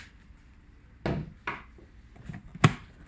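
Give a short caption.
Cordless drill-driver running in short spells to back screws out of an egg incubator's plastic controller panel.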